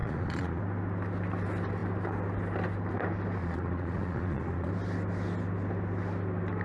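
A sheet of coloured chart paper being folded, rubbed and creased flat by hand on a tabletop, with soft scraping and rustling and one sharp snap about three seconds in, over a steady low hum.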